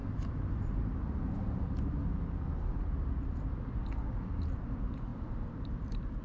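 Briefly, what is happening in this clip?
Steady low rumble of wind on the microphone mixed with road traffic, with scattered light clicks and crunches as a taco is bitten and chewed.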